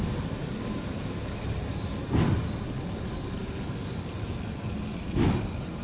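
Steady background noise with small bird chirps, broken by two dull thuds about three seconds apart.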